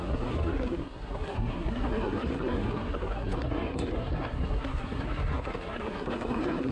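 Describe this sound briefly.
Mountain bike being ridden along a trail: wind rumbling on the microphone over continuous tyre noise from the trail surface and clatter from the bike.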